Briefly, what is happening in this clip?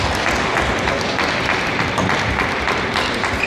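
Sparse applause from a small audience.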